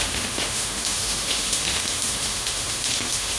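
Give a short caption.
Steady rain falling and pattering on hard surfaces.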